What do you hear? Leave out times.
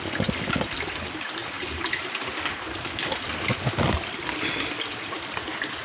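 Steady sound of running water.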